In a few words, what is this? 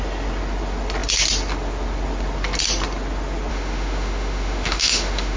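socket wrench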